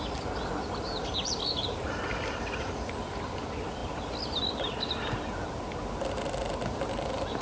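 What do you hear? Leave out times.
Wild birds calling over a steady background hiss.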